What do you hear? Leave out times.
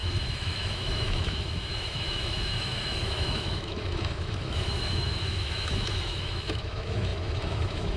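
Wind buffeting the microphone of a camera on a moving bicycle, a steady low rumble, with tyre noise from the paved path.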